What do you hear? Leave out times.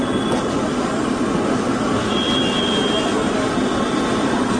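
Busy street-market ambience: steady traffic noise mixed with indistinct background chatter.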